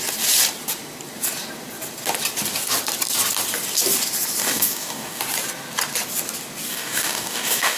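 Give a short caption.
Paper pages and tucked cards of a handmade journal being turned and handled.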